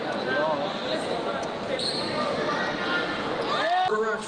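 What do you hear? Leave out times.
Live indoor basketball game sound in a large gym: the ball bouncing on the court, sneaker squeaks, and shouting from players and the crowd.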